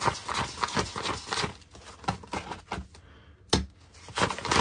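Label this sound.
banknotes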